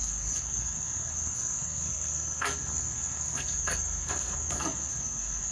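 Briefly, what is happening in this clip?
Steady high-pitched insect trill of crickets, with a low rumble underneath and a few scattered clicks and knocks from handling the snowblower and fuel can.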